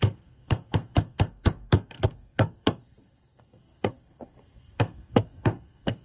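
Hammer blows on an old thru-hull fitting from inside a boat's hull, driving it out through the hull: a quick run of about ten sharp strikes, a lull of about two seconds, then six more.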